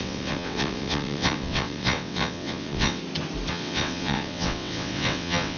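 Garlic, black pepper and cumin being pounded with a pestle in a small mortar: sharp, irregular knocks, about three a second.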